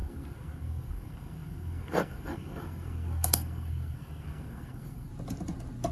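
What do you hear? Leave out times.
Typing on a laptop keyboard: an irregular run of soft key clicks, over a low steady hum.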